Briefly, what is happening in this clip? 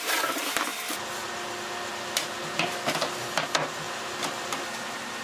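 Workshop assembly sounds: a cordless drill running in short bursts, with wooden parts knocking and clicking as the frame is put together and clamped. A steady machine hum sits underneath and shifts abruptly several times.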